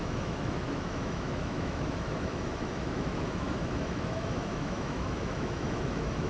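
Steady rumble and rush of an R68 subway car running, heard from inside the car, with a faint high steady whine alongside.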